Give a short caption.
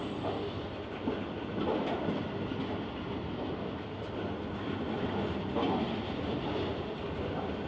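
A long train of bogie coal hopper wagons rolling past at close range, a steady rumble of wheels with irregular clatter as they cross rail joints.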